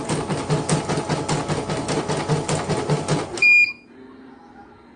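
CNY portable computerised embroidery machine stitching at a fast, steady rhythm, then stopping suddenly about three and a half seconds in with one loud, short beep. The beep is its alert that the thread has run out.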